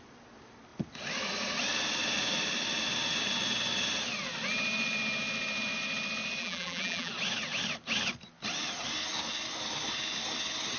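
Power drill with a 5/16-inch bit boring bolt holes through a boat's fiberglass deck. The motor starts just after a click about half a second in, and its pitch shifts for a couple of seconds midway as the bit bites. It stops twice briefly near the end, runs on, then cuts off.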